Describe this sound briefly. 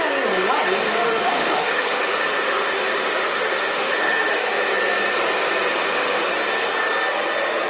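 Handheld hair dryer blowing steadily: an even rush of air with a thin steady whine running through it.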